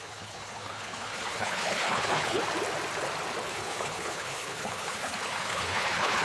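Steady rushing water noise, like a flowing stream, growing gradually louder over the first two seconds and then holding steady.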